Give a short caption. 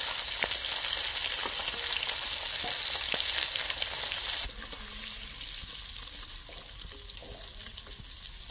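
Pieces of fish frying in hot oil in an iron kadai over a wood fire.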